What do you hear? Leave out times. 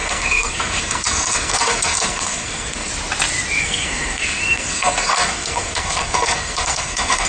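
Clicks, clinks and rattles of the mini tiller's metal parts and fittings being handled and fitted by hand during assembly, in irregular clusters. A few short bird chirps sound in the background.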